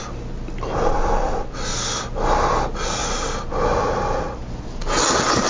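A person slurping Neoguri instant ramyeon noodles: a series of about five rough, airy slurps, the loudest and longest near the end.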